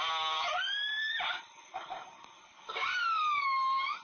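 Whale calls: two long pitched calls, the first rising in pitch and the second falling, with fainter sounds between them.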